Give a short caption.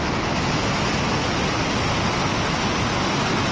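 Steady, heavy rush of the Rhine Falls, a large, high-volume waterfall, with water pouring and crashing into spray.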